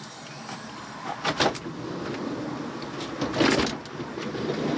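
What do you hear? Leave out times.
Items being handled in and around a kei van's cabin as it is emptied: a handful of separate knocks and bumps.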